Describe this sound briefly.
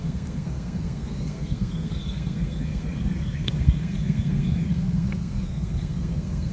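Outdoor ambience: a steady low rumble.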